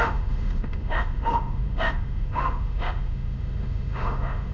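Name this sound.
dog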